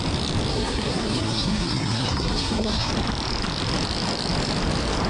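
Steady rush of a shallow, rocky stream, heavy in the low end, with the fine chattering click of a fly reel's ratchet as line is wound in; the reel chatter stops about four and a half seconds in.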